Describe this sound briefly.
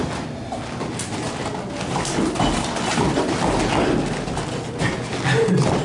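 Two people sparring light-contact kung fu: irregular footsteps and scuffs on foam mats and occasional light strikes, with short vocal sounds from the fighters.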